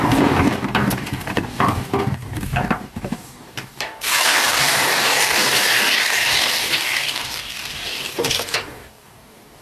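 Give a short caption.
Water poured from a metal bucket splashing over green tomatoes in a metal basin.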